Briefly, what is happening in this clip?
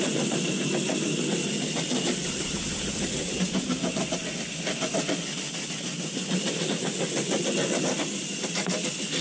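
Hose spray nozzle hissing as a jet of water rinses a heavily lint-clogged air-conditioner condenser coil, the water spattering against the metal fins.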